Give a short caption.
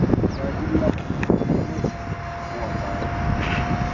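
A radio-controlled model airplane flying overhead, its motor a faint, steady distant whine. Irregular low rumbling gusts of noise come and go over it.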